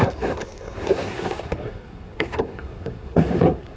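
Cardboard and plastic packaging of a diecast model car box being handled and slid open: short scraping rustles, then two sharp knocks close together near the end.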